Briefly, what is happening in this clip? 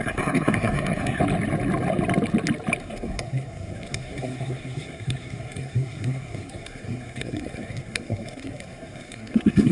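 A scuba diver breathing through a regulator, heard through an underwater camera housing.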